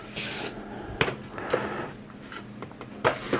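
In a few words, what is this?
handling noise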